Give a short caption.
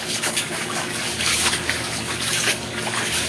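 Laundry being washed by hand in a basin: wet fabric scrubbed and wrung, with faint, irregular splashes and drips of soapy water.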